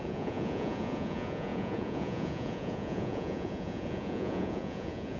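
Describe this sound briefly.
A string of empty open-top coal hopper cars on a freight train rolling past close by: a steady rumble and clatter of steel wheels on the rails, with the cars rattling.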